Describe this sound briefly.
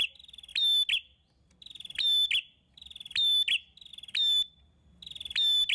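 Ashy tailorbird (prenjak kepala merah) calling.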